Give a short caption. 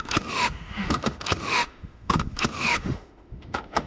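Carpentry clatter: a claw hammer knocking, with a cedar fascia board and metal flashing being handled and scraped. It comes as a long, irregular run of knocks, clicks and scrapes.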